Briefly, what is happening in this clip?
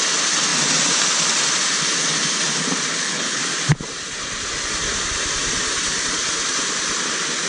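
Small waterfall on a creek, spilling steadily into a pool with a constant rush of water.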